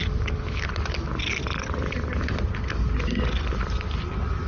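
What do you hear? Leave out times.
Cat purring loudly while eating dry kibble: a steady low purr under frequent crisp crunches of chewing.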